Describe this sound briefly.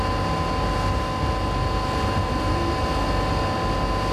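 Ship's engines droning steadily: a low rumble with a constant high-pitched whine over it.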